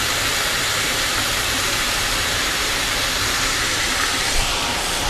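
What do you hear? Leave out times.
Steady hiss from the gas cooktop, where chicken breasts are pan-frying and a pot of quinoa pasta is on the boil.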